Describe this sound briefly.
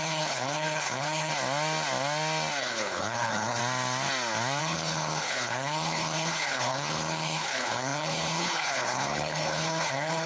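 Stihl MS 382 two-stroke chainsaw ripping lengthwise along a log.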